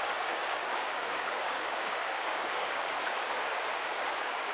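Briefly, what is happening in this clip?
Small forest brook running over shallow riffles and rapids: a steady, even rush of water.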